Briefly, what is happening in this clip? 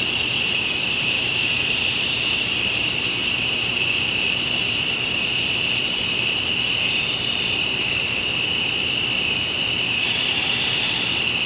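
Steady, high-pitched chorus of night insects and frogs, in two unbroken shrill layers.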